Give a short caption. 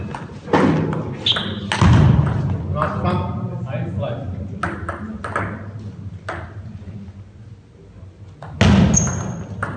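Table tennis ball clicking back and forth between bats and table in rallies, each hit a sharp, short tock in a reverberant hall.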